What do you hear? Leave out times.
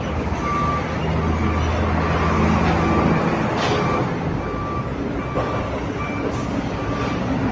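Scania truck's diesel engine running under load as it slowly reverses a multi-axle low-bed trailer.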